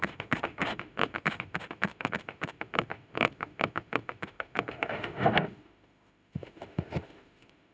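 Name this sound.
water splashing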